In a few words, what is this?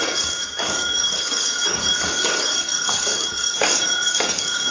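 electric bell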